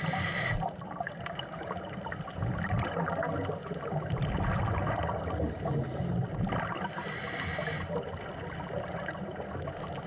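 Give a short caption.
Underwater scuba breathing.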